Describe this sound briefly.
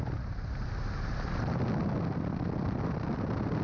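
Corben Baby Ace light aircraft in flight: the engine and propeller running steadily under a loud rush of wind buffeting the microphone in the open cockpit.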